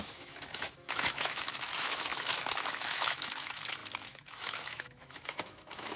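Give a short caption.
Sheets of white packing paper being crumpled and pulled out of a cardboard box: loud continuous rustling and crinkling, broken by a few short pauses.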